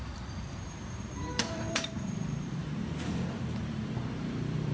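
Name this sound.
socket wrench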